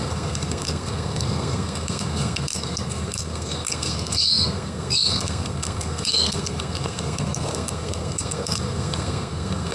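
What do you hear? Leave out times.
Metal pick clicking and scraping against the metal casing tabs of a small slide selector switch, prying at it to open the switch for repair: an irregular series of sharp clicks and short scrapes.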